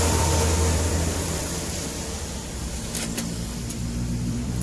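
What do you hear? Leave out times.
A motor vehicle passes by.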